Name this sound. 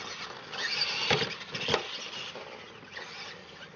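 RC monster truck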